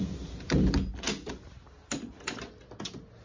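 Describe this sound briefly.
Sliding door and its lock being worked by hand.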